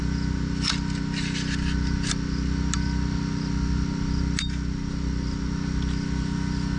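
Metal clicks of an AR-15 (M&P 15 Sport II) being reassembled by hand as the 5.56 bolt carrier goes back in: a handful of short sharp clicks, the loudest about halfway through, over a steady low hum.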